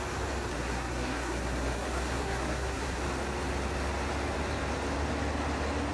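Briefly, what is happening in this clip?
New Holland T8040 tractor's diesel engine running under load as it pulls a loaded silage trailer past, with a steady whine over the engine note and tyre noise on the gravel track.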